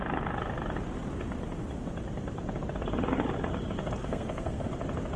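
Paramotor engine running, mixed with wind rushing over the microphone, as the pilot comes in on a landing approach.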